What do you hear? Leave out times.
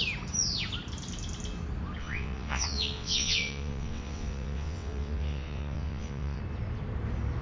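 A songbird calling: a quick run of about six sharp, high notes that each sweep downward.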